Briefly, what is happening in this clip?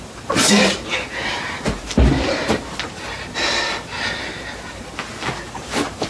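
Burpees done without rest.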